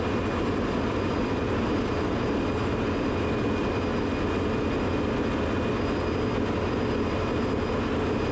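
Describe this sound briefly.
Steady drone of a ship's engine-room machinery running, with a thin constant whine above it.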